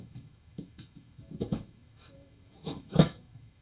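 A knife blade scraping and cutting at a firework rocket's paper tube in a few short, irregular strokes, the loudest about three seconds in.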